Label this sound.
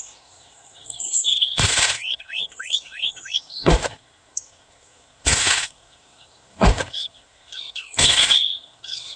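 small boxes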